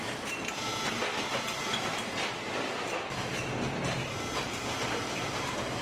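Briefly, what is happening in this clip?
Food-factory production line running: conveyor belts carrying rice-burger patties make a steady, loud mechanical clatter and whir.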